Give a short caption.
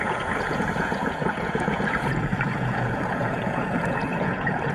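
Scuba regulator exhaust bubbles, heard underwater.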